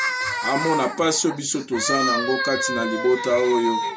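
An infant crying in long, high wails that slowly fall in pitch: one trails off early in the clip and another starts about halfway through and runs on to near the end, over a man's voice.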